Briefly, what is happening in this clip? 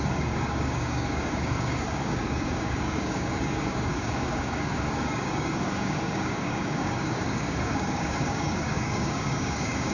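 Sandpaper-to-flannel laminating machine running: a steady, continuous mechanical hum of motors and rollers at an even level.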